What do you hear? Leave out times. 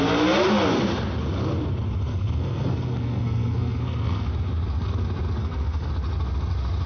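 Drag-race Chevrolet Monte Carlo's engine idling with a heavy, steady rumble at the starting line.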